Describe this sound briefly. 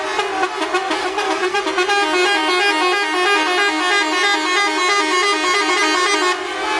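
Many vehicle horns from a long convoy of minibuses, buses, trucks and taxis honking together, a dense mix of overlapping horn tones that goes on without a break, sounded in salute to fallen soldiers and police.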